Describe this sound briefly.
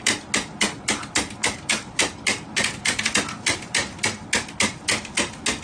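Two white-bellied caiques squabbling over a toy.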